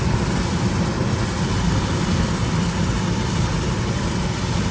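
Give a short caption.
Steady road noise from inside a car driving on a wet highway in rain: a low rumble with tyres hissing on the wet pavement.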